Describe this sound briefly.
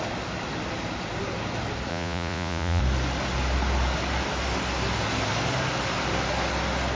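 Steady rushing noise of wind and churning water.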